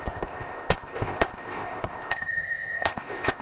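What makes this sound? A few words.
pistol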